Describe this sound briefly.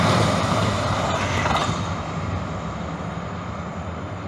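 CTrain light-rail train running past along the platform: a steady rumble of wheels on rail with a low motor hum.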